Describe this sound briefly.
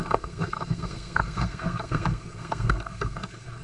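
Wind buffeting the microphone of an action camera on a pole during paraglider flight: a deep, rumbling rush.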